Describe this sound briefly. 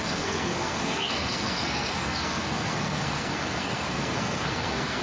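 Steady rush of a waterfall pouring over a rock ledge, with songbirds singing over it.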